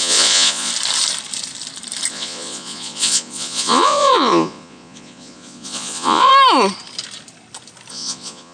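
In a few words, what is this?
foil wrapper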